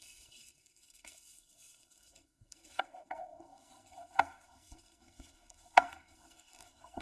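Paper towel rubbing inside a metal loaf tin, then about five sharp metallic knocks and clanks as the tin is handled and tipped against the counter, the loudest about five and a half seconds in.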